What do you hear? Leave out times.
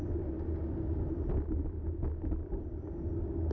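Steady rumble of a bicycle ride heard from a bike-mounted camera: wind and road noise on the microphone, with city traffic around.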